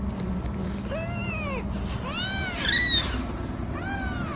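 Young kittens mewing: four mews, each rising then falling in pitch, the loudest about three seconds in.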